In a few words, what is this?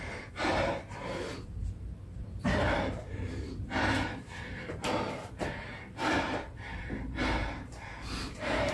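breathing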